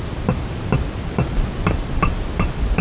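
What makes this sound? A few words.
wood stove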